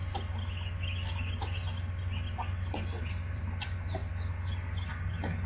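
Birds chirping and calling in many short, quick chirps, some falling in pitch, with a few sharp ticks, over a steady low hum.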